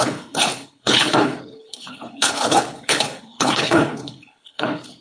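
Perforated steel ladle scraping and knocking around a metal kadai while a thick potato masala mixture is stirred, in repeated strokes about two a second.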